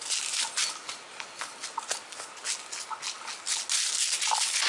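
Footsteps crunching through dry fallen leaves, an irregular run of crackling steps that grows denser and loudest near the end.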